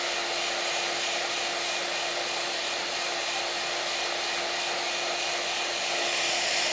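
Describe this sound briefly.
Steady whir of the cooling fan in an iTeraCare handheld terahertz wand running during a treatment, with a faint steady hum under the airflow hiss.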